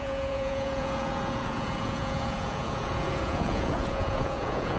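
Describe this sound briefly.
MaxxForce DT diesel engine of a 2011 International DuraStar bucket truck running.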